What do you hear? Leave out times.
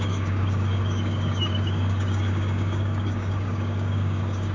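Komatsu D58E crawler dozer running steadily under work, with a high-pitched metallic squeal that comes and goes over the engine drone. The sound slowly gets quieter.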